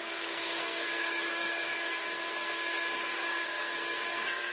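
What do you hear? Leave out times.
Vacuum motor drawing air through a vacuum-forming table, running steadily and loudly with a high whine while a heated plastic sheet is pulled down over a window plug.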